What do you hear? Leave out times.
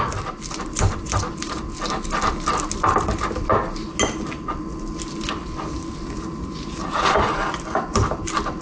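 A kitchen knife cutting and scraping butter in a plate: irregular runs of taps and clicks of the blade against the plate.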